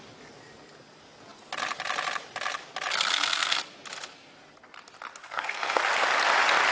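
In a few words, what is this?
applause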